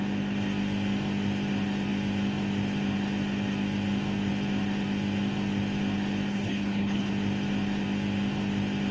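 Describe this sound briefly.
AEG Lavamat front-loading washing machine running with a steady motor hum.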